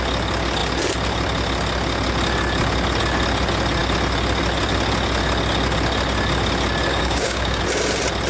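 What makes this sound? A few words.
truck engine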